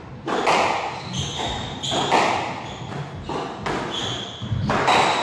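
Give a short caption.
A squash rally.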